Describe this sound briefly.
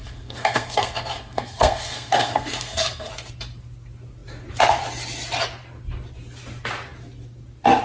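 A metal spoon scraping and knocking against a plastic tub of soft cheese and an aluminium foil pan as the cheese is scooped out and dolloped onto a lasagna, in five short bursts of clicks and scrapes with pauses between.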